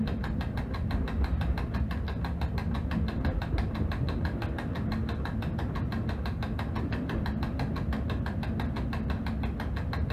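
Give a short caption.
Steady running noise inside the cab of an ET22 electric locomotive on the move: a loud low rumble with a fast, even rattle throughout.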